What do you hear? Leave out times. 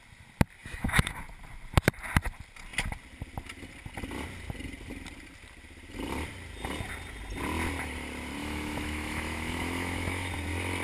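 Sport ATV (quad bike) engine running on a dirt trail, its pitch rising and falling as the throttle is worked.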